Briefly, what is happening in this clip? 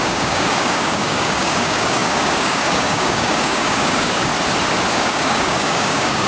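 Steady rush of Ōko Falls, a tall, wide waterfall of great volume pouring in several strands down a bare rock face.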